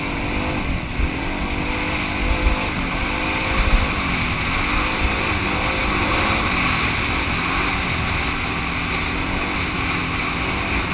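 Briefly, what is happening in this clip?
Quad bike (ATV) engine heard from on board while riding a dirt trail, its pitch rising and falling over and over as the rider accelerates and eases off, with wind rushing over the microphone.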